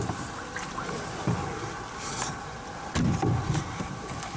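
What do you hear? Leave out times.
A few sharp knocks and clicks.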